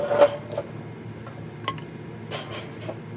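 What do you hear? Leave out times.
Pieces of scrap lumber being set into a steel fire pit to build a log-cabin fire lay, knocking and scraping against the metal bowl and each other.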